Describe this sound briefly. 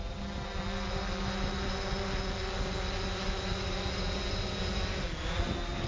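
3DR Solo quadcopter's electric motors and propellers humming steadily in flight, heard from the camera on the drone, with wind buffeting the microphone.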